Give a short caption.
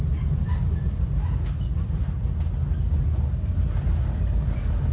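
Steady low rumble of a moving Caltrain Gallery bilevel passenger car heard from inside the coach, the wheels running on the rails.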